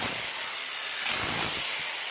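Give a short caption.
Parkside PBH 1500 F6 SDS-plus hammer drill in chisel mode.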